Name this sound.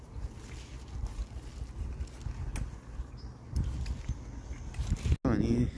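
voices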